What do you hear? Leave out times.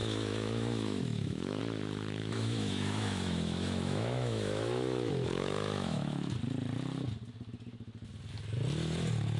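MRF 140 RC pit bike's small single-cylinder four-stroke engine revving up and down as it is ridden over a dirt trail, the pitch rising and falling again and again.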